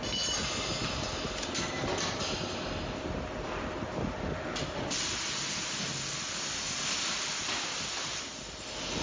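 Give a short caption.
Aluminium alloy die-casting machine running through its cycle.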